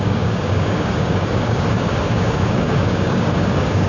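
Curry gravy boiling hard in a wok, a steady dense bubbling and spluttering over a high gas flame.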